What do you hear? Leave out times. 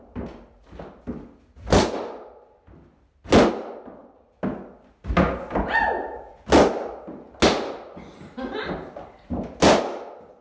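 Latex party balloons bursting one after another as they are stomped underfoot.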